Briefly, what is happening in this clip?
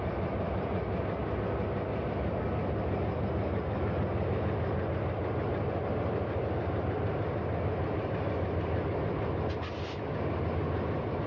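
Diesel-electric freight locomotives of a loaded coal train running past, a steady low engine drone with rail and car noise.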